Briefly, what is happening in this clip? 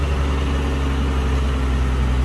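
Heavy diesel engine of a construction vehicle working steadily under load.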